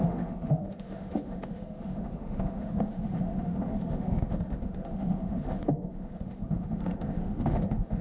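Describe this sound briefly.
Mountain bike ridden over a rough, rocky dirt trail: a steady rumble from the tyres on stones and gravel, with frequent sharp knocks and rattles as the bike hits rocks.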